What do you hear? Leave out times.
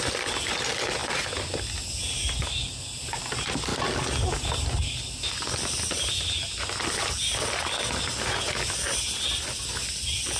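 Steady high chirring of insects.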